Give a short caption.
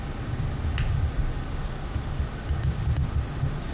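A few faint, sharp clicks and soft low bumps as fingers handle and turn a small clay lid, in an otherwise near-silent room.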